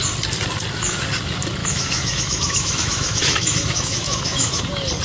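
Insects chirping: a short high chirp repeating just under once a second, joined by a rapid high trill in the middle, over a low steady rumble with a few faint clicks.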